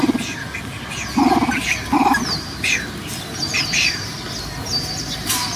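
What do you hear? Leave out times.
A bird calling over and over in short high notes, with a few brief animal cries from the young pets.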